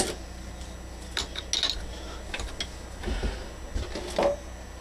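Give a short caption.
Sharp metallic clicks and clinks from a tap and its holder being worked into a brass part held in a metal lathe's chuck.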